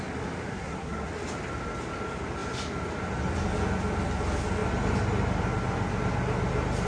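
Cabin noise of a Solaris Urbino 12 IV city bus under way: steady engine and road rumble that grows louder about three and a half seconds in. A thin high beep repeats on and off throughout.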